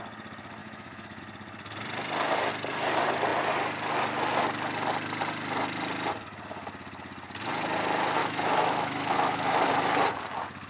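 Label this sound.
ATV engine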